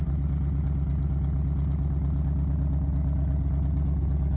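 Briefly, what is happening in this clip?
1964 Studebaker Avanti's V8 engine idling steadily. A few sharp clicks sit on top.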